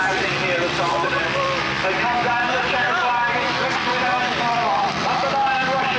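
Race-meeting sound from a grasstrack event: motorcycle engines running, mixed with indistinct voices, steady and loud. It cuts in after a brief gap at the very start.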